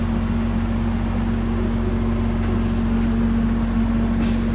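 Steady mechanical hum of a running shop machine, with one constant low tone, and a few brief faint hisses in the second half.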